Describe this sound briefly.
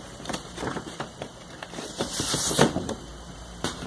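Paper and cardboard rustling and sliding as a vinyl LP's jacket and printed paper insert are handled, in irregular bursts.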